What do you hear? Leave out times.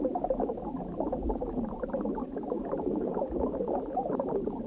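Underwater bubbling: a steady, dense burble of bubbles, dull and muffled with no bright top, with a few faint low thumps beneath.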